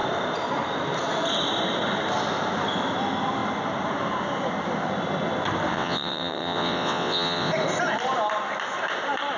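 Table tennis ball clicking off bats and table in a rally during the second half, over steady background chatter of voices in the hall. Near the end, evenly spaced claps, about two a second, start as the point ends.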